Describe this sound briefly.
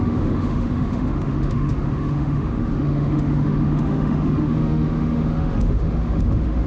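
Car driving along a road: a steady rumble of engine and tyre noise, with a low engine hum that comes and goes.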